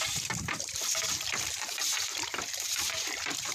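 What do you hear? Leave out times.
Water splashing and sloshing around a small fishing boat, with irregular knocks and drips as a fishing net is worked.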